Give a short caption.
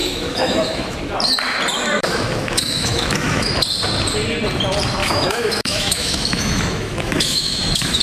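Live game sound of indoor basketball: the ball bouncing on a hardwood gym floor again and again, with players' voices calling out, echoing in a large gymnasium.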